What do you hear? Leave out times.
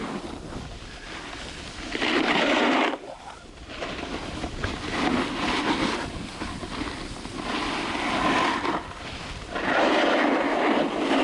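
Wind buffeting the microphone while sliding down a snowy slope.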